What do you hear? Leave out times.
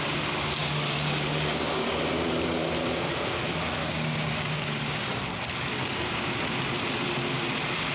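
HO scale model freight train running past on its track, the cars rolling steadily, with a steady low diesel-engine drone from the lead SD40-2 locomotive model.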